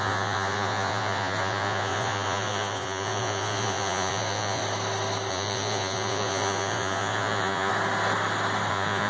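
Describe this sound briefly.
A large engine of heavy site machinery running steadily at constant speed: a low, even hum with a steady tone above it.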